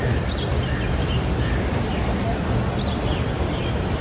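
Steady low rumble of a diesel locomotive idling at a station platform, with short high bird chirps repeating every second or two.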